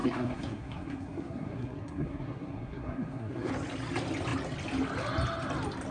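Bathwater sloshing and splashing in a full bathtub as a child shifts around in it.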